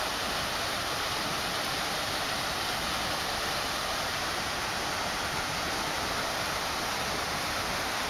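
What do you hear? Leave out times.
Water pouring from a fountain's ledge into a shallow pool, a steady rushing splash.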